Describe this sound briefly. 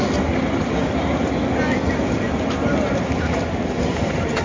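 Open-air ambience: a steady low rumble with faint background voices.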